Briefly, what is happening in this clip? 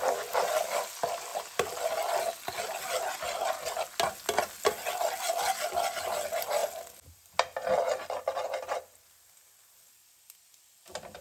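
Eggs frying in hot oil in a frying pan, sizzling loudly as they are stirred and scrambled.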